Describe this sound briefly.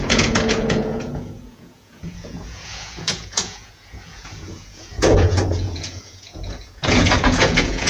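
Sliding doors of an old KONE elevator cabin moving and shutting, heard as a series of clattering knocks and thuds.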